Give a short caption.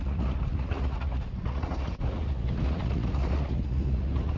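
Mountain bike running down a rough, dry, rocky trail: a loud, rough, constant rattle of tyres and bike over the ground.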